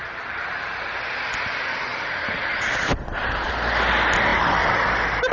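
A car driving past on the street, its tyre and engine noise growing louder to a peak about three and a half seconds in and then fading. There is a single sharp knock about two and a half seconds in, and quick bursts of laughter near the end.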